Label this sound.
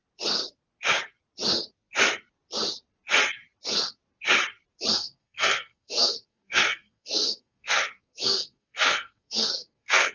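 breathing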